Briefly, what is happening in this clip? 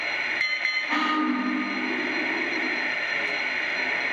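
Onboard sound system of a Lionel Vision Line GS-4 steam locomotive model playing a steady hiss of idling steam.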